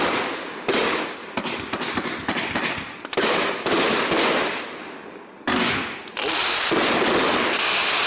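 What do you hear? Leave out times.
A multi-shot consumer firework cake firing. A rapid, uneven run of loud sharp reports, each trailing off in a hiss.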